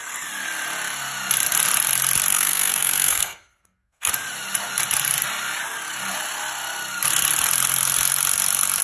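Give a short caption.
Cordless Makita drill running in long steady bursts with its bit working inside a PVC drain pipe, cutting the plastic.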